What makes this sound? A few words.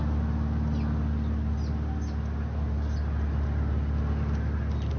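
chicken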